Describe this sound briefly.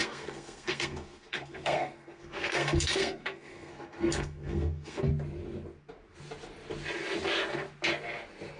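A large car-audio subwoofer being tipped up, shifted and set back down by hand: irregular knocks, clunks and scrapes of its metal basket and magnet against the floor.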